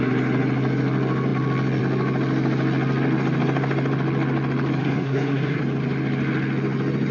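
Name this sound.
helicopter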